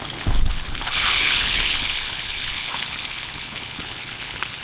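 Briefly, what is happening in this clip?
Smallmouth bass fillets frying in a pan over a campfire, a steady sizzling hiss.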